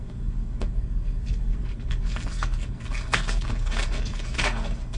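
Plastic wrapper of a 2008-09 Upper Deck Ice hockey card pack crinkling and tearing as it is pulled open by hand. The crackle grows busier from about two seconds in, with the loudest rips near the end.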